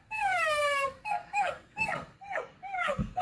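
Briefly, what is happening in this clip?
Small dog's high-pitched yips and yelps played through laptop speakers.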